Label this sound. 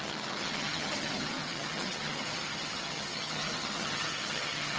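model train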